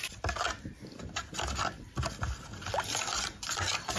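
Metal spoon stirring mashed guava juice in a stainless steel bowl: irregular clinks and scrapes of the spoon against the bowl, with a longer scrape about four seconds in.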